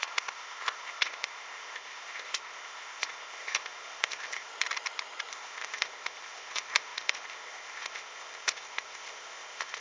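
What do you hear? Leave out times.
Hand tap cutting threads into an aluminium brake-rotor adapter: irregular sharp clicks and ticks as the tap is turned, over a steady hiss.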